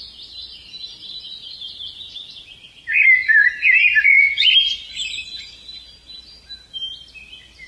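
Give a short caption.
Birdsong.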